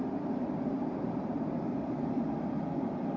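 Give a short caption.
A Green Cargo four-axle electric locomotive running light past the camera.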